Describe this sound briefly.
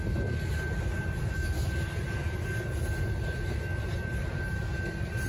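Double-stack intermodal freight train's loaded well cars rolling past a grade crossing: a loud, steady rumble of steel wheels on rail. A thin, steady high-pitched tone runs through it, with a few faint clicks.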